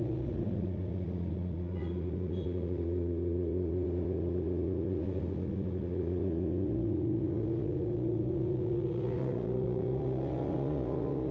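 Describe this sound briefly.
Superbike engine under way, its pitch rising and falling as the throttle opens and closes.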